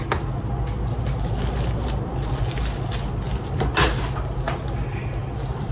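Plastic bags crinkling as a hand impulse heat sealer is pressed shut and handled, over a low steady hum, with one sharp click about three and a half seconds in.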